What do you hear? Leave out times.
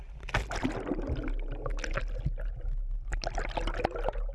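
Sea water rushing, splashing and gurgling around a GoPro camera as it goes under and breaks the surface again and again, over a steady low rumble.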